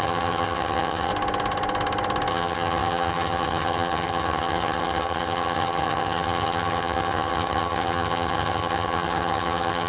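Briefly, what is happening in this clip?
Steady hum with hiss, several held tones in it: background noise from the transfer of an 8mm cine film, not a sound of the filmed scene.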